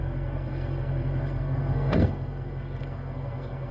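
The trunk lid of a 2011 Dodge Challenger SRT8 being shut, one solid slam about two seconds in, over a steady low hum.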